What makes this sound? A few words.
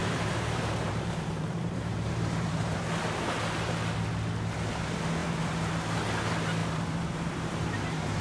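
waves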